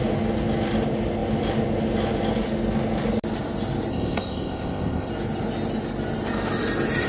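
Metal-cutting contour band saw running, its motor and moving blade giving a steady hum. Near the end a high steady squeal joins as the aluminium plate is pushed into the blade.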